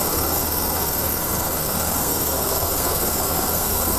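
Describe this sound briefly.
Steady engine drone of the aircraft carrying the camera, heard from on board: an even noise with a constant hum that never rises or falls.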